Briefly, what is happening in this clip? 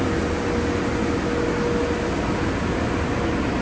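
Express tunnel car wash running, heard from outside the tunnel.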